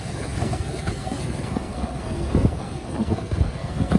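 Strong wind buffeting the microphone in irregular gusts, over choppy river water.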